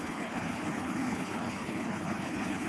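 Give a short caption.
Heavy diesel engines of a tow truck and a 1350-ton mobile crane running steadily under load as the truck tows the crane. The drone is loud and steady.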